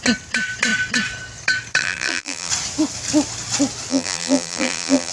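Machete blade striking a wooden stake, driving it into the ground: about seven sharp knocks in the first two seconds, each with a brief metallic ring. From about three seconds in, a low hooting call repeats two or three times a second.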